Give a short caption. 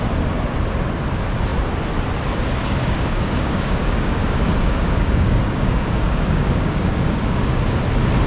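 Ocean surf washing over the rocks of a jetty in a steady rush, with wind buffeting the microphone.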